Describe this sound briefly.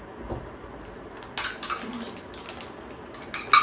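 Spoons clinking against stainless steel bowls as two people eat: a few separate sharp clinks.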